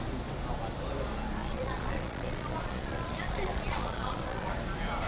Walking in the market, vendors peddling, Binaural recordings, Sony PCM D100+ Soundman OKM II